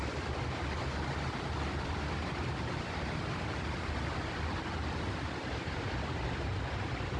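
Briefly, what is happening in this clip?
Steady low rumble and hiss of wind buffeting the microphone on an open-air elevated platform, unbroken and without any distinct event.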